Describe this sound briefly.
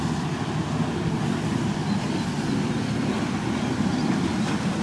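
Center console motorboat engines humming out on the inlet.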